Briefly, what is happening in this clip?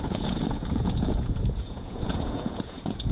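A fishing keepnet being hauled out of the water and handled: a run of irregular knocks, clatters and rustles.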